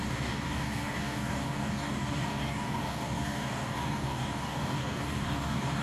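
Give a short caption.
Diesel engine of a crawler rice combine harvester running steadily as the machine drives on its tracks.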